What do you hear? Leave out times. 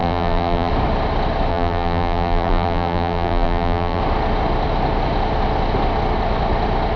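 2012 International MaxxForce 13 inline-six diesel engine idling steadily, heard close up over the open engine bay.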